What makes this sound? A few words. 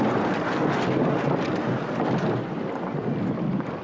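river rapids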